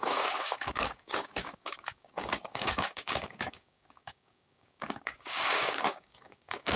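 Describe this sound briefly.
Potting soil poured from a plastic bag into a terracotta pot, the bag crinkling and the soil rustling in a run of uneven bursts.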